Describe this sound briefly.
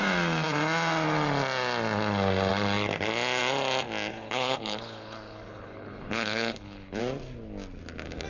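Rally car engine revving.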